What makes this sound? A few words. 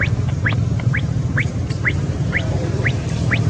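bird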